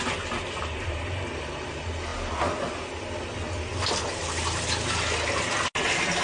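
Water running from a low wall tap in a thin, weak stream into a plastic basin, filling it, with a momentary dropout about five and a half seconds in.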